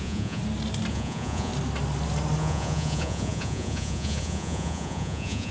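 Food frying in a pan on a portable cassette gas stove: a steady sizzle with scattered small crackles.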